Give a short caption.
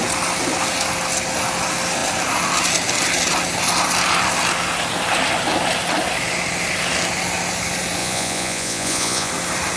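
Pressure washer running steadily: the water jet hisses as it blasts against vinyl siding, over the even hum of the machine's motor and pump.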